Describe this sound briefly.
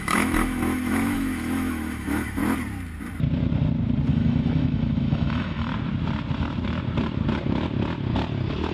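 ATV engine running with its pitch rising and falling as the quad climbs a rocky trail, with rattling and clatter.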